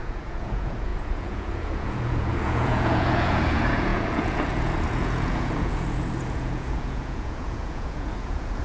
Jezdarska ul., Puškinova ul., Maribor, Slovenia - corners for one minute
one minute for this corner - jezdarska ulica and puškinova ulica
8 August 2012, 15:30